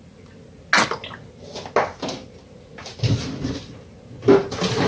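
Kitchen handling sounds: a glass oil bottle and stainless steel pot being knocked and set about at a stovetop. A sharp knock comes about a second in and another a second later, then a run of clatter and knocks near the end.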